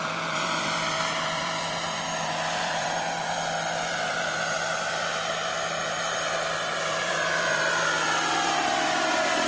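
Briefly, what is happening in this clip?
RC scale-model Eurocopter EC120 Colibri turbine helicopter in flight: a steady high turbine whine over the rotor noise.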